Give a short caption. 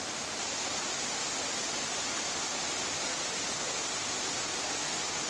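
Tiered waterfall running steadily into a pool.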